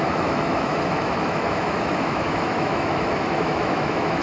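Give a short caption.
A train of passenger coaches rolls slowly through the station.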